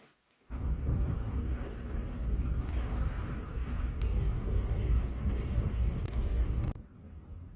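Steady road and engine rumble inside a moving car's cabin, starting abruptly about half a second in. It drops suddenly to a quieter steady rumble about six and a half seconds in.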